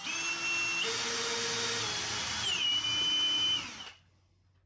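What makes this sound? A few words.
drill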